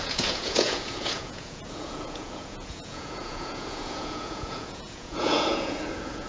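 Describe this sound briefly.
Rustles and knocks of a handheld camera being moved about.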